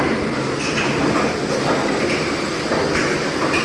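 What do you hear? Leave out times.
The Hesketh steam winding engine, a 500 horsepower twin-cylinder Worsley Mesnes colliery winder, running with a steady mechanical din and repeated heavy knocks.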